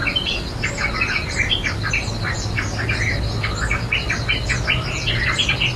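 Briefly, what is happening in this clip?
Many birds chirping and twittering without a break, over a steady high insect trill.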